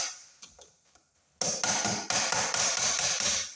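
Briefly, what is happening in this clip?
A screwdriver tightening a wire connection in a metal breaker panel.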